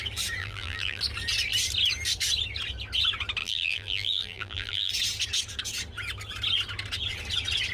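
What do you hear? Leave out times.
Budgerigars chattering continuously in a fast stream of short, high chirps and warbles while a pair mates on the perch.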